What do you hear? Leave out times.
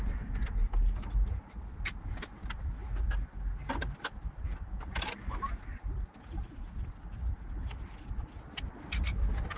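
Irregular metallic clicks and clinks from an Archdale horizontal mill's gearbox as the speed-selector dial is turned by hand and the sliding gears shift along their shafts, with the machine not running. A low rumble lies underneath.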